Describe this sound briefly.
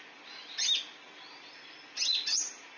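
Caged konin, a small sunbird, calling.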